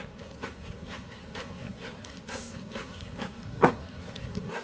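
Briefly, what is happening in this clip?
Boots of a marching squad in silent drill, with no spoken commands: a run of footfalls and stamps on packed earth. A few sharper impacts stand out.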